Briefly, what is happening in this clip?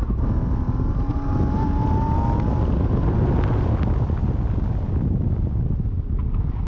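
2015 Porsche Cayman S's 3.4-litre flat-six driven hard, its revs climbing and dropping back again and again. Tyres squeal in the corners several times.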